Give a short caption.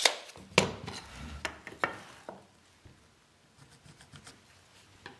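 A wooden board and a hand square being handled on a hard floor.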